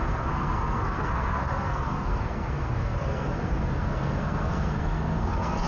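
Steady road traffic noise, with a vehicle engine's low hum coming in about halfway through.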